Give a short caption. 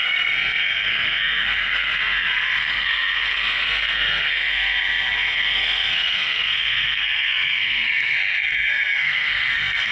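OO gauge model train running steadily along the track, a continuous high whirring and rattling of motor and wheels on rail heard from on board.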